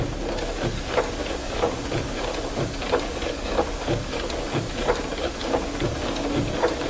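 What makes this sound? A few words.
sewing machine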